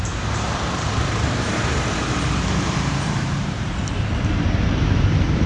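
Steady running noise of a vehicle, with a low rumble that builds and grows louder about four seconds in.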